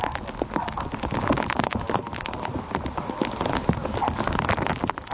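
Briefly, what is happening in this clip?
Rain pattering close to the microphone: dense, irregular taps over a steady low rumble.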